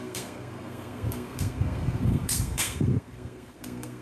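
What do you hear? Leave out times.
A child tapping out a rhythmic pattern with light hand claps and pats of the fingers on the palm, in short uneven groups.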